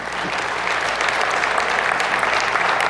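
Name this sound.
applause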